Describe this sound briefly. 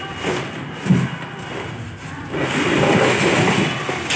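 Cardboard carton being lifted up off a washing machine, with cardboard scraping and the plastic cover sheet rustling.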